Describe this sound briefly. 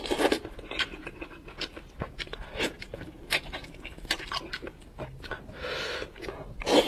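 Close-miked chewing and biting of braised bullfrog meat, a run of many short irregular clicks and crunches.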